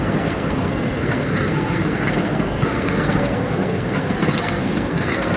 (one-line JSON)
{"title": "Galerie Platyz - galerie platyz, inner yard, afternoon", "date": "2011-06-21 16:00:00", "description": "a month later", "latitude": "50.08", "longitude": "14.42", "altitude": "206", "timezone": "Europe/Prague"}